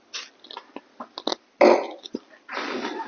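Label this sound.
spray can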